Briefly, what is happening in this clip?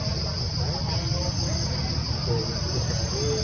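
A steady, high-pitched insect chorus drones without a break, over a low background rumble.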